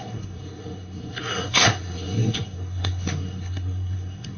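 Hard plastic toy robot figure being handled, with one sharp click a little under two seconds in and a few lighter taps after it, over a steady low hum.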